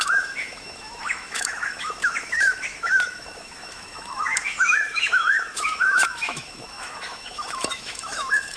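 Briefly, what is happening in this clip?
Birds chirping busily throughout, with sharp scraping clicks now and then from a cleaver scraping scales off a fish.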